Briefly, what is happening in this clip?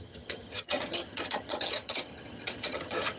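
Hand-tool work on metal saw parts: scattered sharp metal knocks and clicks.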